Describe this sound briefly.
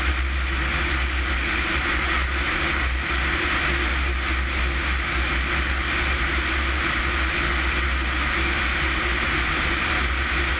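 Small propeller aircraft in level flight: a steady engine and propeller drone under loud wind rush and low rumble on a microphone mounted outside the airframe.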